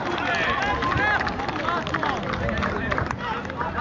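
Several voices shouting and calling over one another at once, the excited calls right after a goal.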